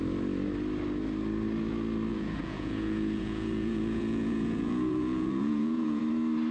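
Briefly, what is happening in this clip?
Dirt bike's engine heard from on board, its pitch rising and falling as the throttle opens and closes.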